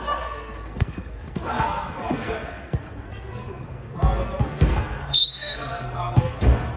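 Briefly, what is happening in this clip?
Voices shouting during an indoor youth football game, over the ball being kicked and bouncing off the turf and boards several times.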